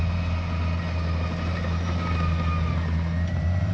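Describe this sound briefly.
Diesel engine of heavy earthmoving equipment running hard, its pitch dipping and recovering several times as the load changes.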